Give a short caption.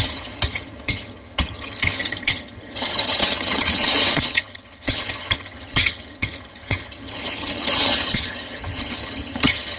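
Machete chopping and scraping through weeds into the soil in irregular sharp strokes, with rustling and tearing as clumps of grass and vines are pulled up by hand.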